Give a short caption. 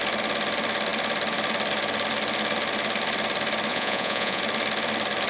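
Standard 8 cine projector running: a steady mechanical whirr with constant hum tones that never change in level.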